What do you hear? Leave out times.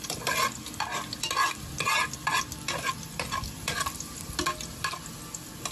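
Metal spoon stirring chopped garlic frying in oil in a pot, with repeated clicks and scrapes against the pot over a faint sizzle.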